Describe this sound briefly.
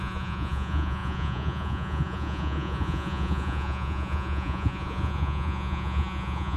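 Deutz tractor's air-cooled diesel engine running hard at steady, unchanging revs under heavy load while pulling a tractor-pulling sled.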